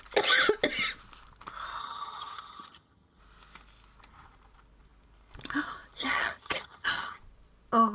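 A woman coughing, two bouts of short coughs about five seconds apart, with a stretch of paper rustling between them as wrapping and waxy paper are handled.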